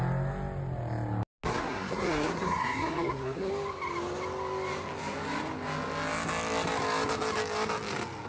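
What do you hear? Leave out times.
Motor vehicle engine running, its pitch rising and falling.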